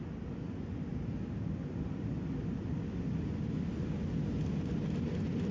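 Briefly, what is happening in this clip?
FS E633 electric locomotive and its train of empty freight wagons approaching, a steady rumble that grows slowly louder.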